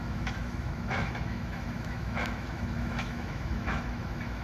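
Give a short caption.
Kobelco excavator's diesel engine running steadily while it demolishes a building, with scattered clanks and crashes of debris being broken and dropped.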